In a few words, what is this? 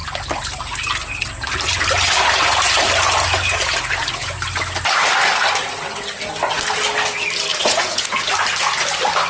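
water splashing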